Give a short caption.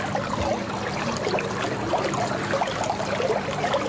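Flowing water trickling and gurgling steadily, without a break.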